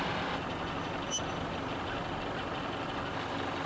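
A sailboat's inboard diesel engine running steadily as the boat motors along, a low even hum. A single light click sounds about a second in.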